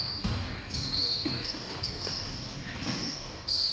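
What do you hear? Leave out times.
Basketball game on an indoor court: sneakers squeaking on the floor in many short, high chirps, the ball bouncing, and players' voices.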